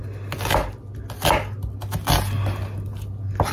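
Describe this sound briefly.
Chef's knife slicing an onion on a wooden cutting board.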